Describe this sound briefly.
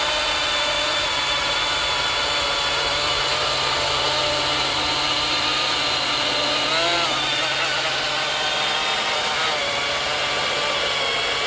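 Ego CSX5000 56-volt electric chainsaw with a 20-inch bar cutting through a big log, its motor whine wavering up and down in pitch as the load changes.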